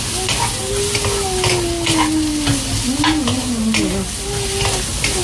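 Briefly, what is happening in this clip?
Sliced onions sizzling in a hot non-stick frying pan while wooden chopsticks and a wooden spatula stir them, tapping and scraping against the pan many times.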